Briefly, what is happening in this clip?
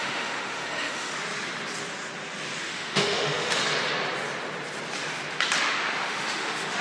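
Ice hockey play in an indoor rink.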